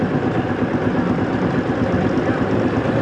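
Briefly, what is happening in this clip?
Vintage tractor engines.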